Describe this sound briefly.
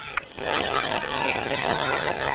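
Many overlapping voices of spectators and players chattering and calling out around a netball court, with no single clear speaker.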